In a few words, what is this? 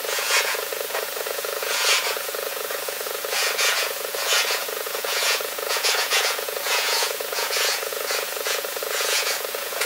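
marker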